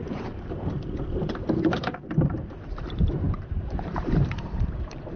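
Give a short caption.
Wind rumbling on the microphone and water slapping against a small fiberglass boat's hull, with scattered knocks and clicks as the rod and landing net are handled while a hooked fish is brought to the net.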